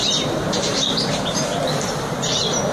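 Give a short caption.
Red canaries in a cage giving short, high chirps and calls in scattered clusters, over a steady background noise.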